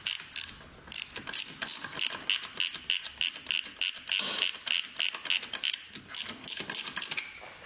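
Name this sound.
ratchet wrench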